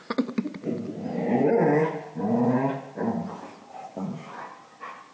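A dog making low, drawn-out growling and whining sounds that rise and fall in pitch while playing with a baby, loudest about one and a half seconds in, then breaking into shorter grumbles. A sharp click comes right at the start.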